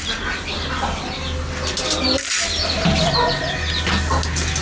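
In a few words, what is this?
bird wings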